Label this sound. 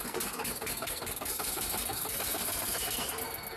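tractor engine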